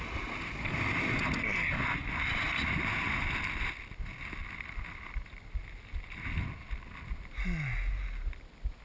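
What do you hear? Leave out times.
Snowboard sliding and scraping over packed snow, heard from a chest-mounted camera with wind on the microphone.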